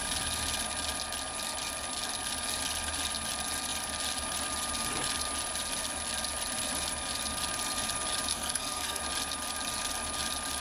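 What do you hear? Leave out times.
A Chinese mini lathe's belt drive, powered by a three-phase motor on a variable frequency drive, running steadily at speed: an even motor-and-belt whir with a constant high whine.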